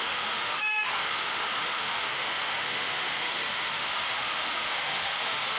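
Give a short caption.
Steady city street traffic noise.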